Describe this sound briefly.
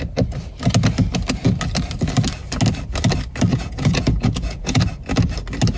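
Hand screwdriver turning a screw into the plastic center-console trim of a car, a run of rapid, uneven clicks.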